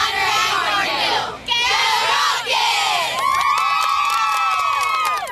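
A squad of teenage cheerleaders shouting and cheering together, breaking into a long, high, held group scream about three seconds in that falls away near the end.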